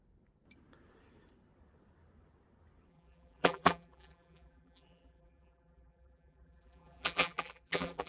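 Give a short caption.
Small brass and steel screws, nuts and fittings from an old fuse box clinking as they are handled and dropped onto a pile on concrete.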